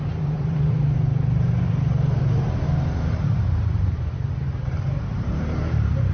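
Steady low rumble of a road vehicle on the move.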